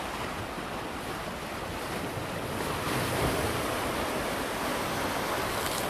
鳳坑漁港, Xinfeng Township - Seawater high tide time
Seawater high tide time, Small pier, The sea is slowly rising tide
Zoom H2n MS+XY